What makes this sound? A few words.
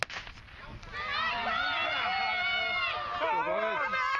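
starting pistol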